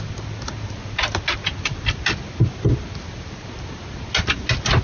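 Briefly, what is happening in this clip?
Light, irregular clicking and tapping of small hardened wax pieces and seals being handled and slid about on a craft mat, in three flurries of quick clicks with pauses between.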